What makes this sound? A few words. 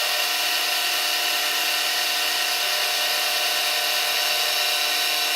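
milling machine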